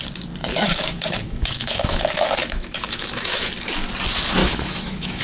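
Chocolate chips rattling into a clear plastic container, with the plastic bag they come from crinkling, a dense run of small clicks over a rustling hiss.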